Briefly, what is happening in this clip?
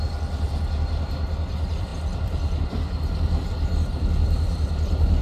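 A deep, steady engine rumble with a faint high whine.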